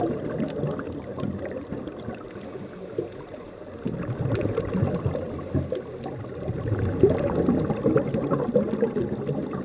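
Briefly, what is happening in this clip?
Scuba diver's exhaled bubbles from the regulator, heard underwater.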